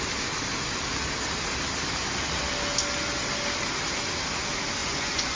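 Steady rushing noise of fast-flowing muddy floodwater running through a street.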